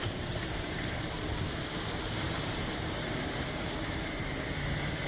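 Small outrigger fishing boat's engine running steadily as it heads out through choppy sea, under the wash of waves breaking on rocks and wind.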